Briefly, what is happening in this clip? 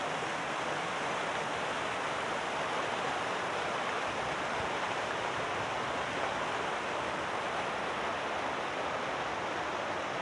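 Rapids rushing steadily over rocks at a small waterfall.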